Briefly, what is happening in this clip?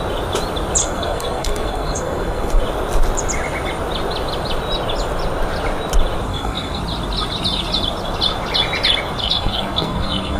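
Small birds chirping in quick repeated series of short high notes, over a steady outdoor background hiss.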